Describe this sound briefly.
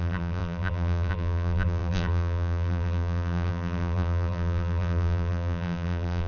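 Semi truck running down the road, heard inside the cab: a steady low drone of diesel engine and road noise.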